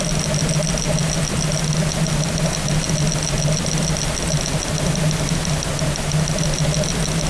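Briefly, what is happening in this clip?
Muffled underwater sound picked up inside a sealed fishing-line camera as it is towed over the bottom: a steady low hum with a fast, even, fine ticking above it.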